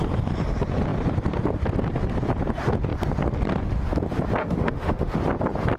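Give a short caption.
Strong wind buffeting the microphone: a loud, unbroken rumbling rush.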